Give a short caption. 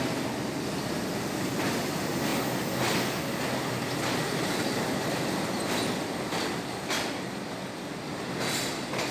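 Khyber Mail passenger train pulling into the station.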